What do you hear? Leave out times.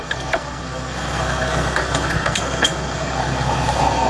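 Skid steer loader engine running steadily at idle.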